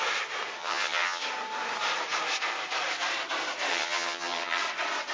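Chinese wheel firework spinning as it burns: a loud continuous hissing rush that pulses rapidly with its rotation, with a faint whistle about one and a half seconds in.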